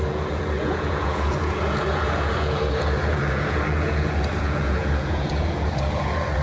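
Distant twin turboprop engines of a CN-235 transport aircraft on the runway, a steady drone with an uneven low rumble under it.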